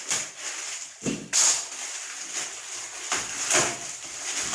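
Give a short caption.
Plastic packaging wrap crinkling and rustling in irregular bursts as a wrapped gym-kit part is handled and unwrapped.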